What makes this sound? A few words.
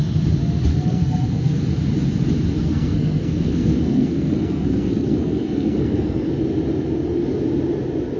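tram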